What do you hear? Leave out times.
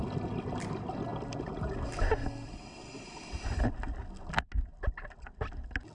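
Water sloshing and gurgling around an underwater camera housing held at the waterline, with scattered clicks.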